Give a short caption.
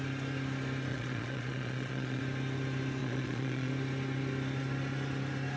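Impact pulveriser grinding sawdust into wood powder, running steadily: a loud low hum with an even rushing noise over it as sawdust is fed in through the hopper.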